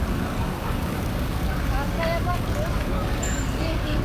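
Outdoor road noise: a steady low rumble of traffic and wind, with faint voices of people nearby about halfway through.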